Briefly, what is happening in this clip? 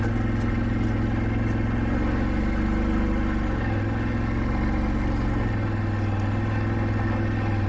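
Can-Am Outlander 570 ATV's V-twin engine running steadily at trail speed, its pitch wavering a little with the throttle.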